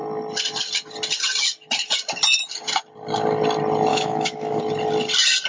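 Flat sheet-metal pieces scraping and clinking as they slide along a carpet-lined conveyor tray, over a steady machine hum that drops out for about a second around one and a half to two and a half seconds in.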